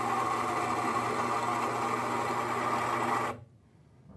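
Baratza Forte flat-burr coffee grinder running steadily as it grinds beans at its finest setting, then cutting off suddenly about three and a half seconds in.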